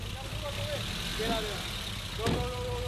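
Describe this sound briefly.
Mercedes-Benz 190E 2.5-16 Evolution II's 2.5-litre four-cylinder engine running with repeated rises and falls in revs as the throttle is blipped, kept alive on the gas after a stubborn no-start.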